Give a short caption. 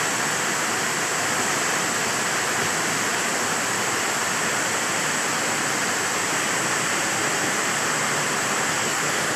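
Waterfall crashing into a pool: a steady, loud rush of falling water.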